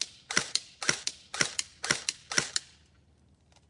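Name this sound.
airsoft gun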